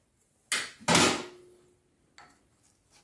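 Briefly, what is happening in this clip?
Short handling noises at an air compressor pump's intake filter housing.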